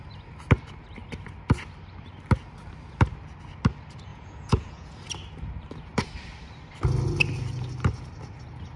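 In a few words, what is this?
basketball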